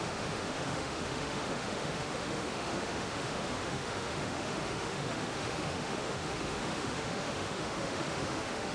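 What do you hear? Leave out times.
Double waterfall pouring over rock ledges: a steady, even rush of falling water.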